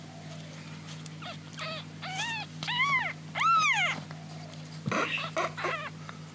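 Newborn kittens mewing: a few short, high cries that rise and fall in pitch, building to two longer, louder ones. A few brief scuffling noises follow.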